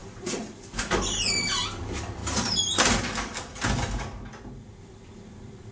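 Push-bar double doors being pushed open and swinging shut: a run of clattering knocks with a couple of short high squeaks, and the loudest clunk about three seconds in.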